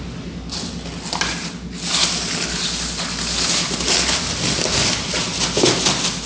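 Thin plastic rubbish bag rustling and crinkling as it is gathered up and pulled out of a small plastic bin. The crinkling starts about one and a half seconds in, with a sharper crack near the end.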